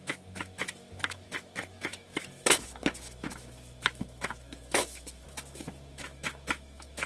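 Kitchen knife slicing eggplant into rounds on a wooden end-grain cutting board: a steady run of knife taps on the wood, about three a second, with two louder knocks about two and a half and four and a half seconds in.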